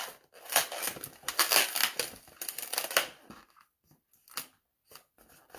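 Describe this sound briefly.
Latex 260 modelling balloon squeaking and rubbing as bubbles are twisted and lock-twisted together by hand.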